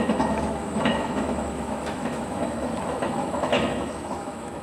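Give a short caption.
Vertical borer machining the inside of a large bronze bell.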